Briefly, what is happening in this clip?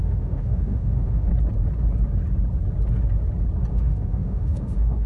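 Car driving down a gravel road, heard from inside the cabin: a steady low rumble of tyres and engine, with a few faint clicks scattered through.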